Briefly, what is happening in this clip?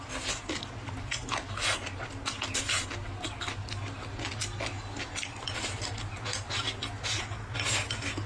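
Close-up eating sounds: wooden chopsticks clicking and scraping against a ceramic bowl, with biting and chewing of food, many sharp little clicks throughout.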